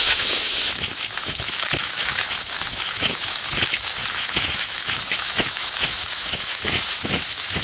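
Cross-country skis swishing and crunching along a snowy ski track, with irregular knocks through it.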